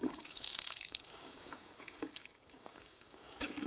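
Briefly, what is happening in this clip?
Water poured into a plant pot heaped with snow over soil, splashing and trickling as it soaks in and runs over the rim.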